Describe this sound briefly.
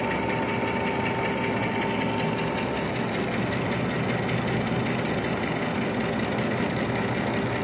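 Bulgarian-built metal lathe turning a heat-treated metal workpiece with a carbide-insert tool: steady machine running and cutting noise, with a constant whine over it.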